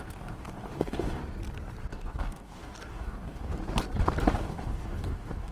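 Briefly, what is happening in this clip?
Mountain bike riding down a rough, rocky trail: tyres crunching over loose stones and the bike rattling, with irregular sharp knocks as it hits rocks.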